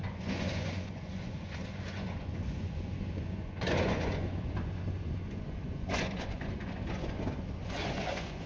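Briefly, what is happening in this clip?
Heavy demolition machine's engine running steadily while it tears down a building.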